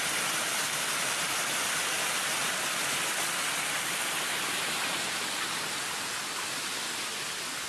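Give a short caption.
A small stream cascading over rocks.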